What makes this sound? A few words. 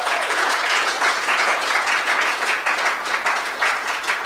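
applause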